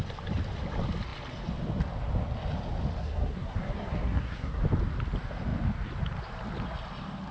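Wind rumbling on the microphone while a hooked white bass splashes at the surface as it is reeled toward the bank.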